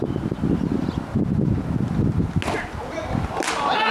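Baseball bat hitting a pitched ball with a single sharp crack about two and a half seconds in, followed about a second later by a second sharp clack, over players' voices calling across the field.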